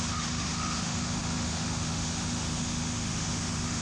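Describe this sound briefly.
A miniature railway train runs past and away, its low hum fading as it goes.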